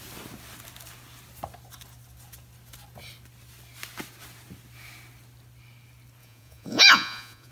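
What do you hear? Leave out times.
Puppy barking.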